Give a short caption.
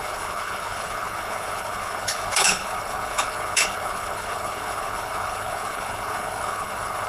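RX02 8-inch floppy drive clunking and clicking as it tries to read the disk.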